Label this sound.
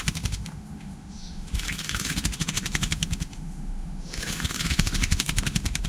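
bird bathing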